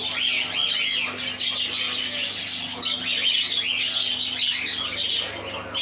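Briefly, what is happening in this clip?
Many small birds chirping and squawking continuously in a busy, overlapping chatter, over a steady low hum.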